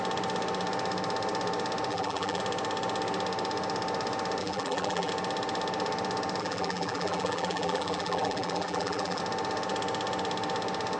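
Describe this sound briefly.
Super 8 film projector running.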